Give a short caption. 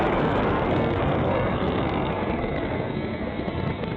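Electric motor and propeller of a model glider running with a steady whine, heard from on board the aircraft.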